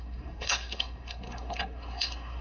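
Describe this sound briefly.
Scattered small, sharp metal clicks and ticks of needles being changed on a multi-needle embroidery machine: a small Allen wrench turning the needle clamp screws, and loose needles clicking together in a cupped hand.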